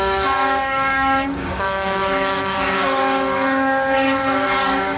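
Air horns of several concrete mixer trucks sounding together in long, overlapping held blasts, their combined chord shifting a few times, over low truck engine rumble.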